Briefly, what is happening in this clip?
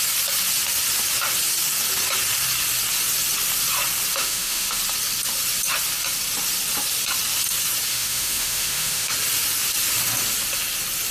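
Instant noodles, beef and vegetables sizzling steadily in a hot wok while being stirred and tossed with chopsticks, which click and scrape against the pan many times.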